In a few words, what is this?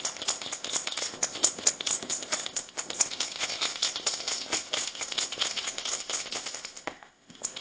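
marbles in jar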